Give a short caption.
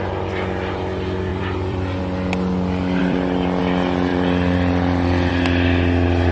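Roocky model aircraft flying overhead: a steady engine drone made of several tones.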